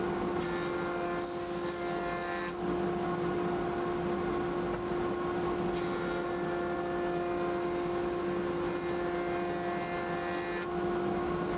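Surface planer (jointer) running with a steady whine from its spinning cutterhead. The cutting noise rises as a utile board is fed over the knives, about half a second in and again from about five and a half seconds in until near the end.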